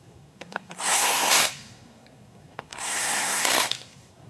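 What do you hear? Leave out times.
Bosch cordless drill/driver with its clutch set low, running cam tower cap nuts down onto their studs one after another.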